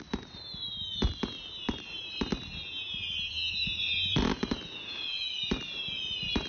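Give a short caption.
Fireworks going off: repeated sharp bangs.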